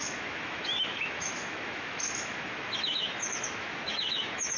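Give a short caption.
Small birds chirping in short repeated calls over the steady rush of a river.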